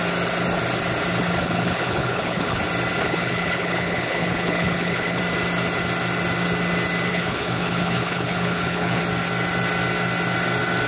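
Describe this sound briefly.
Multi-stage high-pressure breathing-air compressor running loudly and steadily on a test run to diagnose a fault.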